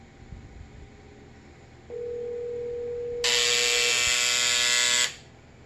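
Buzzer in a Western Electric 1A2 key telephone sounding once for nearly two seconds to signal an incoming call, buzzing in place of a bell because the key system has no ring generator. Shortly before the buzz a steady single tone starts and runs for about two seconds.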